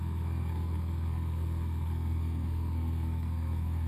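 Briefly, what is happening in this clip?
Cessna 172's engine and propeller droning steadily in flight, heard inside the cabin.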